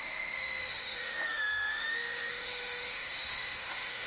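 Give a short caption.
Electric meat grinder's motor starting up and running with a steady whine as it grinds meat and pork fat.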